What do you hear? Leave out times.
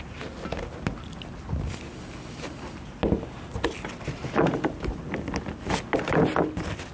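Scattered plastic clicks and scrapes as the cover of a replacement male cord plug is worked over its terminal body.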